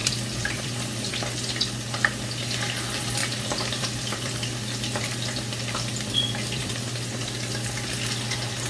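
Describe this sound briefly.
Battered shrimp frying in shallow oil in a skillet.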